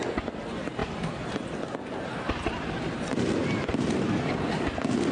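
Fireworks display going off: scattered sharp bangs and crackles over a steady din of background voices, getting louder a little past halfway.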